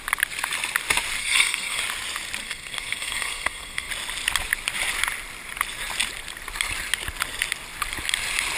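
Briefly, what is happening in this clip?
Sea kayak surfing breaking boat-wake waves: a steady rush of foaming water around the hull, with frequent sharp splashes and taps.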